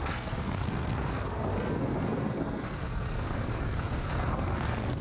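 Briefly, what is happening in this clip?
Corben Baby Ace light plane's engine and propeller running steadily while it taxis on grass, loud throughout, with wind noise buffeting the microphone.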